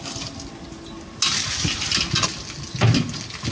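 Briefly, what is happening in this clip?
Wood fire crackling in a steel mesh fire pit.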